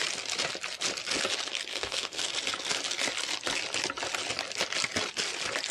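Plastic packaging crinkling as hands handle and unwrap it: a dense, unbroken run of small crackles and clicks.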